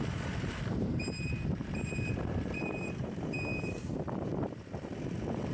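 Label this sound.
track loader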